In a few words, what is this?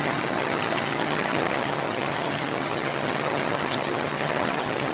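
rain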